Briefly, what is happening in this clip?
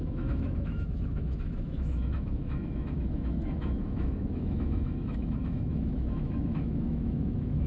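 Car cabin noise while driving: a steady low rumble of engine and road, heard from inside the car.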